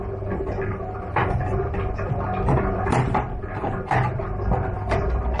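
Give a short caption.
Handling noise from a clear plastic case and a stack of paper cups.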